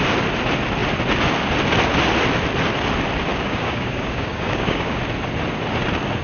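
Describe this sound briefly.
Wind rushing over the microphone of a moving Honda CB500 motorcycle, with its parallel-twin engine running steadily underneath.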